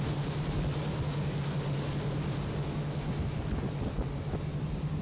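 Motorboats running at speed across open water: a steady low engine drone under a loud, even rush of wind and water.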